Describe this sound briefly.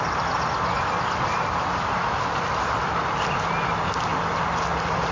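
Open-air ambience at a pond.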